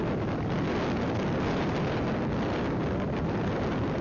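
Loud, steady wind buffeting the microphone, a rumbling rush strongest in the low end.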